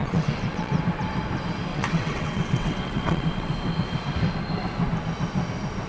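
Passenger coaches of a train rolling away along the track: a steady low rumble with faint high wheel squeals, fading slowly. There is a sharp click about one and a half seconds in.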